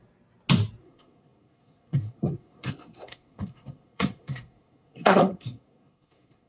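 Computer keyboard and mouse clicking: a dozen or so irregular sharp clicks, with a longer, louder knock a little after five seconds in.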